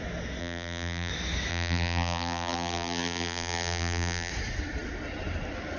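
Gulfstream G550 business jet's twin turbofans running as it rolls along the runway. The jet noise swells to a peak about two and a half seconds in and then fades, over a steady low rumble.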